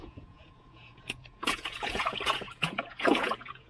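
Water splashing and sloshing in an ice-fishing hole as a walleye is pulled up through it. There are a few short splashes, starting about halfway in.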